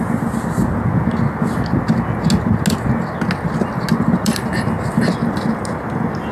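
A dog gnawing on a large chunk of old wood: teeth scraping and crunching into it with irregular crackling, and two sharp cracks, about three seconds in and a second and a half later.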